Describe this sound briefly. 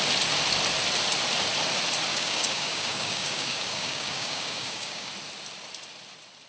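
Steady rain hissing.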